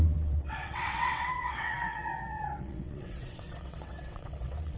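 A rooster crowing once, a single call of about two seconds that starts just under a second in, heard faintly over a low steady hum.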